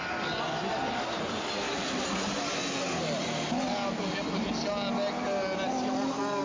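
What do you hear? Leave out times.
Super 1600 rallycross car engine running hard around the circuit, its note rising and falling as it revs through the gears.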